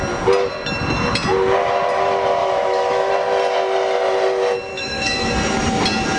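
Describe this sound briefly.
Steam locomotive No. 3 "Robert Dollar" sounding its whistle for a grade crossing in several blasts.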